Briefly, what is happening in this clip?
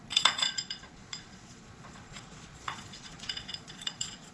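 Scattered light metallic clinks and knocks of steel timing-set parts and tools being handled at the front of an LQ4 V8 block during a camshaft install.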